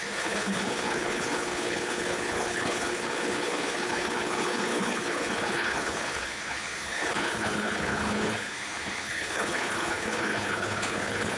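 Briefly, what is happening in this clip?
A motor running steadily and fairly loudly, with a few short dips.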